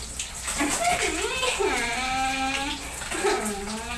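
Sizzling and crackling from a wok frying fish over a wood fire, a steady hiss throughout. Over it, a voice makes a drawn-out held sound in the middle and rises again near the end.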